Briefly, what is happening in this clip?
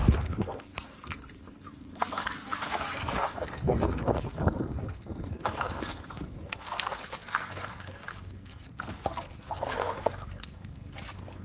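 Rubber boots squelching and sloshing through shallow water and soft mangrove mud in irregular wading steps.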